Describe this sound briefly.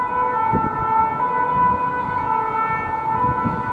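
Two-tone sirens of Paris Fire Brigade emergency vehicles sounding together.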